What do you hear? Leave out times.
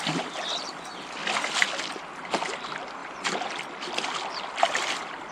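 A hooked trout splashing and thrashing at the surface as it is played in towards the bank, irregular splashes over the steady rush of the river.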